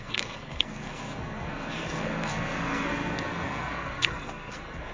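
A motor vehicle passing by: engine hum and road noise swell to a peak about three seconds in, then fade. A few small sharp clicks sound over it.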